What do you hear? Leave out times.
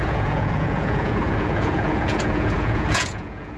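Universal U650 tractor's four-cylinder diesel engine running steadily at work.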